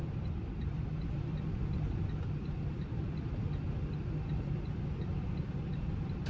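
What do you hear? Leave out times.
Car cabin noise while driving on a snowy road: a steady low rumble of engine and tyres.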